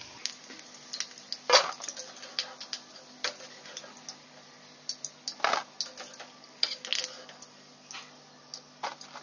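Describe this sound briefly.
Cauliflower pieces and curry leaves deep-frying in hot oil in a kadai, sizzling and crackling while a metal slotted spoon stirs and scrapes the pan.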